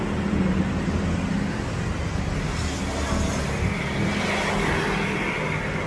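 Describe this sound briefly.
Road traffic running alongside: a steady hum of car engines and tyres that swells as vehicles pass, loudest about a third and half way through.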